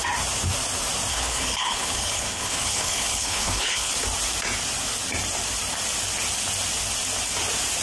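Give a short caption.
Onion, garlic and spices frying in oil in a non-stick kadhai, a steady sizzle, with scattered clicks and taps of a spoon against the pan as the masala is stirred.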